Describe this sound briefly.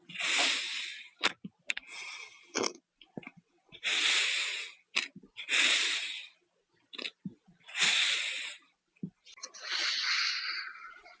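Kinetic sand being cut with a knife.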